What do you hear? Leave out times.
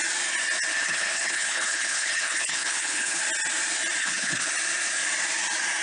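Hand-held blow dryer running steadily: an even rushing of air with a faint steady high whine.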